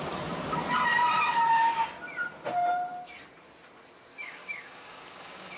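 Tosaden 600-type tram (car 609) heard from inside the cabin, running and slowing, with its wheels squealing in ringing tones about a second in. The running noise then falls away sharply about three and a half seconds in as the tram comes to a stand.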